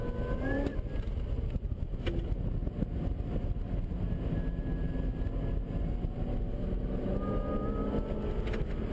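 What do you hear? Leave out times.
Supercharged C6 Corvette V8 heard from inside the cabin, driven hard through an autocross course. Its revs climb and drop again and again as the throttle is opened and closed. Several climbs break off sharply at the top.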